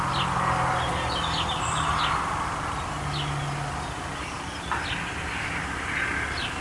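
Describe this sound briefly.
Birds calling and chirping around a pond: many short, high chirps from several small birds throughout, over a steady low hum.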